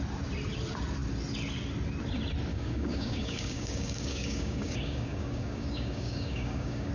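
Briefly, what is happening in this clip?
Songbirds chirping outdoors in short repeated calls.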